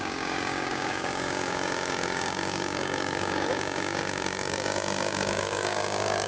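Radio-controlled Seagull Models Bücker Jungmeister model biplane in flight, its engine and propeller running steadily; the pitch sags slightly, then rises and grows louder near the end.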